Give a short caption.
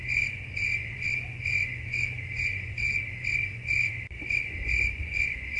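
Cricket chirping steadily.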